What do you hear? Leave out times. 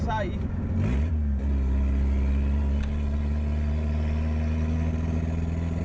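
Volkswagen Gol's engine heard from inside the cabin while driving, its note climbing steadily under acceleration.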